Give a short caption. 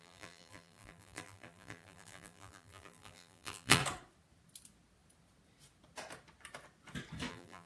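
Scattered plastic clicks and knocks of hands fitting and pressing the plastic bottom panel back onto a Dell Latitude E6430 laptop.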